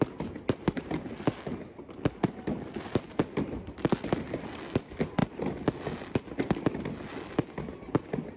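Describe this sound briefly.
Fireworks bursting close overhead in quick succession.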